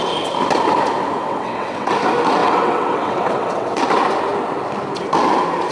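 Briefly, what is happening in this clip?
Tennis rally on an indoor hard court.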